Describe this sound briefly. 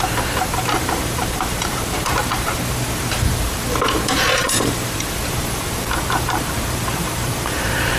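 Small metal clicks and taps as the blade-tension knob and its retaining screw are handled and fitted on a DeWalt 788 scroll saw's upper arm. The clicks come irregularly.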